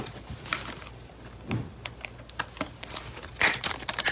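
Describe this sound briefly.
Foil trading-card pack, a 2020 Panini Mosaic NFL pack, being handled and torn open by hand, the wrapper crackling and crinkling in scattered short bursts.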